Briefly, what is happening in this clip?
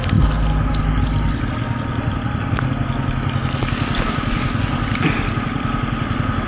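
Bajaj Pulsar 220F's single-cylinder engine running steadily at low road speed.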